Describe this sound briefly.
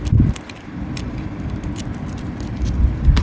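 Small metal clicks and taps as steel pliers work the wire loop, beads and metal blade of a homemade spinner lure.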